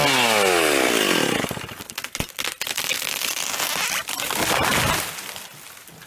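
Two-stroke chainsaw running at full throttle, then its engine winds down steadily as the throttle is released. Wood then cracks and snaps in a series of sharp reports as the tree gives way, ending in the crash of the trunk and branches landing in snow about five seconds in.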